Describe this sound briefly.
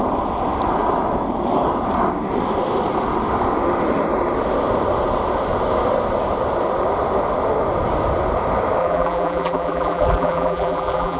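Longboard's yellow urethane wheels rolling fast over asphalt: a steady, loud roar, briefly dipping a couple of times, with wind buffeting the microphone underneath.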